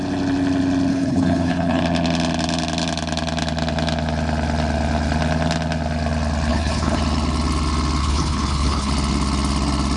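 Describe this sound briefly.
Cold start of a 2018 Camaro SS's 6.2-litre LT1 V8 through Texas Speed 1-7/8 in long-tube headers and an MBRP axle-back.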